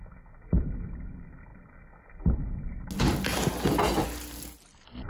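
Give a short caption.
A wooden spoon stirring and tossing a wet puffed-rice and noodle mixture (chatpate) in a plastic bowl. A few separate scrapes and knocks come first.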